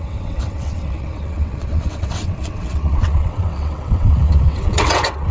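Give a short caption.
A vehicle engine running with a steady low rumble.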